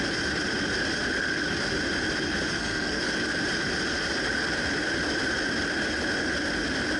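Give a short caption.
Onboard noise of a motorcycle riding at steady speed: wind and engine noise with a steady high-pitched whine throughout.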